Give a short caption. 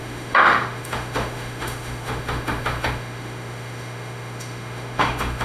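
Chef's knife mincing garlic on a wooden cutting board: a few single knocks.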